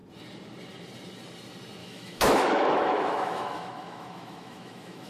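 A single handgun shot about two seconds in, very loud and sharp, with a long echoing tail from the enclosed indoor range lane.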